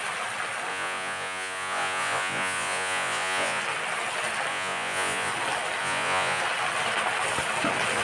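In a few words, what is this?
frying food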